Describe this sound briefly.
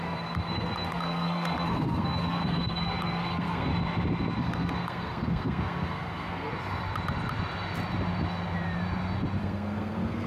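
Lexus IS300's inline-six engine revving up and down as the car is driven hard through tight turns.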